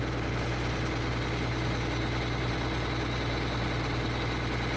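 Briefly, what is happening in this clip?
Air-cooled Deutz diesel engine of a Poclain LY80 wheeled excavator running steadily at a constant speed, with a deep, even hum that does not change.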